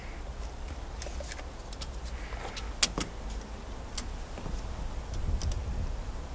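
A few small clicks and taps from a tape measure and pencil being handled against a canoe hull while hole positions are marked, the sharpest about two and a half seconds in, over a steady low rumble.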